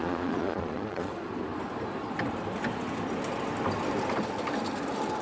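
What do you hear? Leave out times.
A 15-inch gauge diesel locomotive hauling a train approaches and draws alongside on the next track, its running noise and wheels on the rails steady with scattered clicks and knocks.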